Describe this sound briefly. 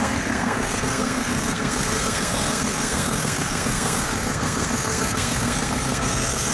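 Compressed air hissing from a gravity-feed paint spray gun as paint is sprayed, with the air compressor running steadily underneath. The hiss cuts out briefly a few times as the trigger is let go.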